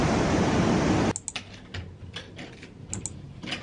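Loud, even rushing noise of a busy station hall, which cuts off suddenly about a second in. What follows is a quiet corridor where a hotel room door's lock and handle give several sharp clicks and taps.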